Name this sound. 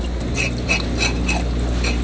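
fish scaling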